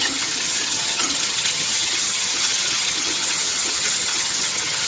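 Chopped tomato, peas and peanuts sizzling steadily in hot oil in a kadhai, stirred with a metal spoon that clicks faintly against the pan now and then.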